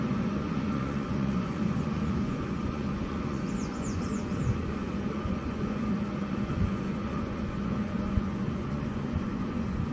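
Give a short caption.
Boeing C-17 Globemaster III's four Pratt & Whitney F117 turbofan engines running at taxi power as the jet turns on the apron: a steady whine over a low hum and rumble.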